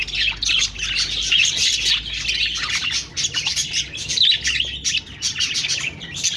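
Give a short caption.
A group of budgerigars chattering and warbling without pause: dense, high chirps and trills all overlapping.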